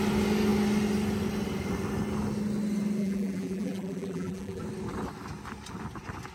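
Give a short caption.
Large farm tractor pulling a field cultivator past, its engine drone steady under load with a clatter of tillage.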